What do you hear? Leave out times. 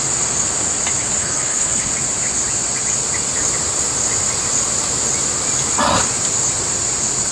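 Steady, high-pitched drone of insects.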